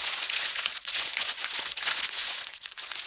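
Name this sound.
cellophane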